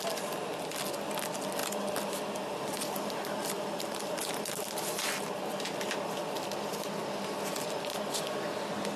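Clear plastic sticker-album sleeves and sticker sheets being handled: soft crinkling and rustling as the pages turn and stickers are peeled, with scattered small ticks and taps. A few sharper crinkles come about halfway through and again near the end.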